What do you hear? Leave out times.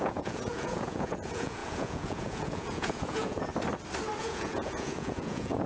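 Freight train of covered hopper cars rolling past at speed, steel wheels clicking steadily over the rail joints under a continuous rumble.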